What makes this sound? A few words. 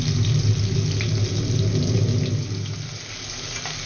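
frying onions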